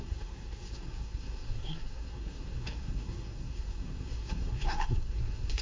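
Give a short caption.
Light metallic clicks and clinks as a valve spring compressor is fitted and lined up over a valve on an aluminium twin-cam cylinder head.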